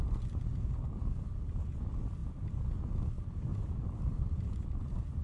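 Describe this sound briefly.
Wind buffeting the microphone of a camera on a moving bicycle: a loud, uneven low rumble.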